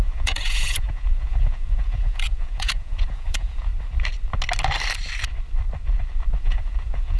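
Tall grass swishing against a dog's harness-mounted action camera as the dog trots through it, two longer swishes standing out, with scattered light clicks. A steady low wind rumble on the microphone runs underneath.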